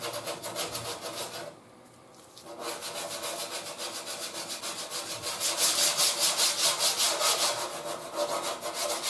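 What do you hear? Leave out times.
Hand sanding block with 80-grit paper rubbed rapidly back and forth over body filler, a steady scratchy rasp of quick strokes broken by a few short pauses.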